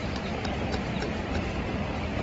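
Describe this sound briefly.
Palette knife mixing and scraping thick paint on a palette, with small irregular clicks of the blade against the palette surface over steady outdoor background noise.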